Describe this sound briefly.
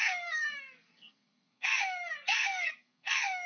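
Jackal calling.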